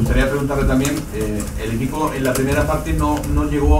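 A man's voice speaking, a reporter beginning a question in Spanish; speech only.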